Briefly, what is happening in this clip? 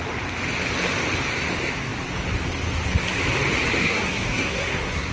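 Small waves washing steadily onto a sandy beach, an even surf wash.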